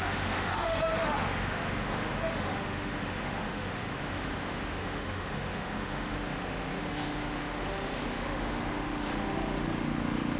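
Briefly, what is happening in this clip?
City street traffic.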